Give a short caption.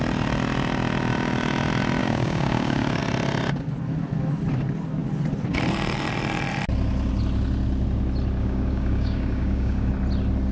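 Kubota mini excavator's diesel engine running steadily, with long stretches of loud rushing noise as the machine works under load.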